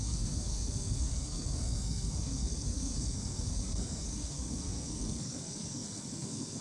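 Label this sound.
insects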